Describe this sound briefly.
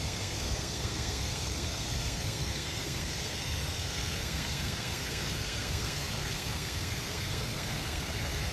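Steady rushing of a mountain stream, a continuous even hiss that changes tone abruptly a few times.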